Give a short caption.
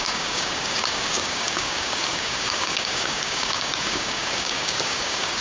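Shetland sheepdog gnawing a chew bone.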